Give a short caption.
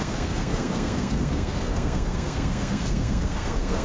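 Heavy rain pouring steadily in a thunderstorm, with a deep rumble of thunder swelling and fading underneath.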